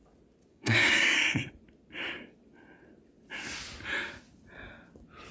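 Breathing: one loud breathy exhale about half a second in, then several shorter, softer breaths.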